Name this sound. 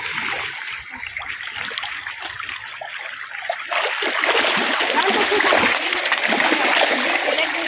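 fish splashing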